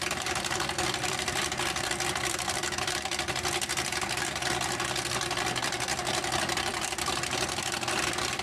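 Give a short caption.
Tracked excavator's diesel engine running steadily under load while its boom hoists a truck stuck nose-down in a mud pit.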